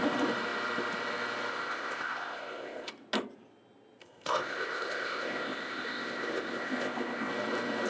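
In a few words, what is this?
milling machine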